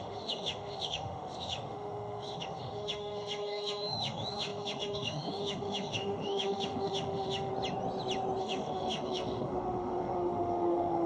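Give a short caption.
Bald eagles calling at the nest.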